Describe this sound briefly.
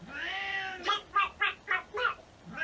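Domestic cat meowing over and over: a long series of rising-and-falling meows, many in quick pairs.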